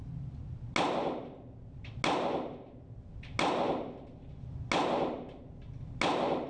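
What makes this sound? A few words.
pistol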